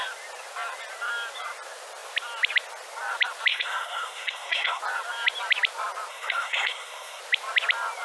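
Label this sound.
quail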